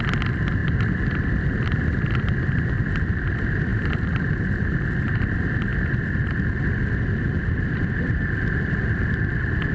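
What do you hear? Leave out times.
Steady engine drone and wind rush from a motorcycle riding along a road at a constant pace, picked up by a camera mounted on the bike, with a steady high whine over the top.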